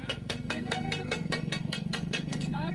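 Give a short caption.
Metal spatula blades striking a flat iron tawa griddle as minced mutton is chopped on it.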